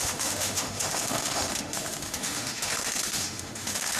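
Wire bird cage being handled, with a run of light clicks and rattles from the wire bars as a hand works at it, doves moving about inside.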